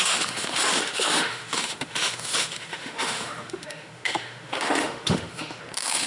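A sealed trading-card box being unwrapped and opened: plastic shrink-wrap crinkling and tearing in loud bursts near the start, then quieter handling, and more crinkling and cardboard sounds as the lid is lifted near the end.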